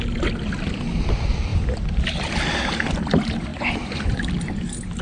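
Hooked northern pike splashing and thrashing at the water's surface beside the boat as it is played in. Underneath is a steady low wind rumble, and there is one sharp knock about two-thirds of the way through.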